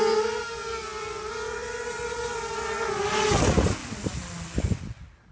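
Quadcopter's four EMAX MT2204-2300KV brushless motors and 5040 propellers whining steadily, wavering slightly in pitch. About three and a half seconds in the whine gives way to a clatter and then a few sharp knocks as the quad sets down, and the sound cuts off about five seconds in.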